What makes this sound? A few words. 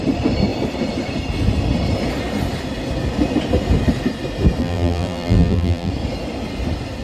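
freight train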